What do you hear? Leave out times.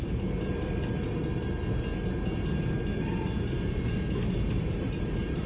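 Freight train of tank cars rolling past a grade crossing: a steady low rumble of wheels on rail, heard from inside a car.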